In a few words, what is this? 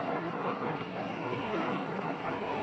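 jet engine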